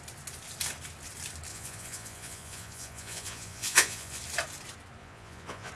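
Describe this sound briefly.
Scattered light clicks, taps and plastic rustles of rigid plastic card top loaders being handled and stacked on a table, over a steady low hum.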